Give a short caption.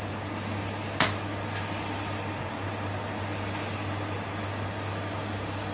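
A metal spoon knocking and scraping against a frying pan while rice is stirred.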